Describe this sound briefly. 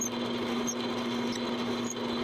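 Drill press running with a steady hum, its bit boring holes in a cherry blank.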